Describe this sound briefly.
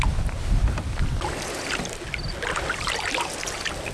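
Canoe being paddled: water splashing and dripping off the paddle and lapping at the hull in a scatter of small splashes.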